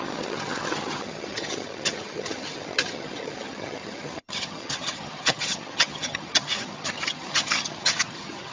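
Machete blade chopping into the dirt around a cassava root: a few sharp strikes, then a quick run of them, several a second, about halfway through. A steady rushing hiss runs underneath.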